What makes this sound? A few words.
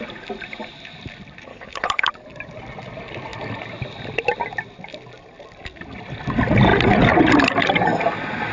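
diver bubbles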